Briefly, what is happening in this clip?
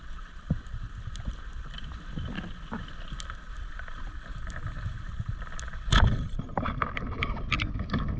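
Underwater sound heard through a diver's camera housing: a low rumble of moving water with scattered sharp clicks and knocks.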